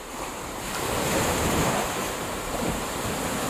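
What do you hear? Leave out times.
Small waves breaking and washing up a sandy shore against boulders, the surf swelling and easing, with wind buffeting the microphone.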